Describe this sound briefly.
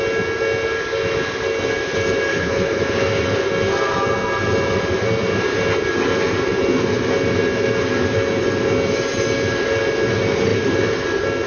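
Japanese level-crossing warning bell ringing on and on beside an Odakyu Odawara Line electric train that is standing at the crossing, with the train's equipment humming underneath.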